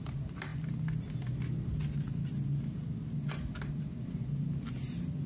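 Scattered light clicks and taps as hands handle the sheet-metal case of a Dahua DVR, the sharpest about half a second in and near three and a half seconds in, over a steady low hum.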